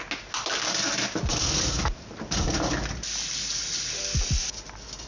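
Kitchen cooking-prep sounds: a run of clattering and rustling from dishes and utensils, then water running from a tap for about a second and a half, starting and stopping abruptly, with a few light knocks near the end.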